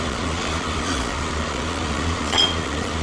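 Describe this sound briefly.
Restaurant room tone.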